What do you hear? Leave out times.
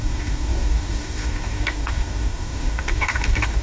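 Light, irregular clicks and taps from a 1:36 Kinsmart diecast Subaru Impreza WRC 2007 model car being handled and turned over in the hands, over a low steady background hum.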